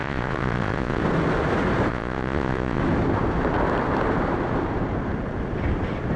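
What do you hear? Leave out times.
Air rushing over the camera's microphone as a tandem paraglider flies.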